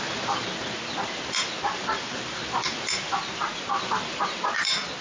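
Metal spoon clinking against a bowl and a steel pot as spiced yogurt is spooned onto cooking chicken: a few sharp clinks, two close together near the end. Faint short chirp-like calls sound in the background.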